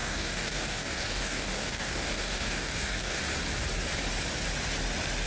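Steady outdoor background noise: a low, uneven rumble under an even hiss, with no distinct events.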